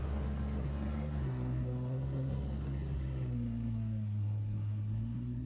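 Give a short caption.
ATV engine running under load as it tows a loaded log trailer, growing louder as it approaches.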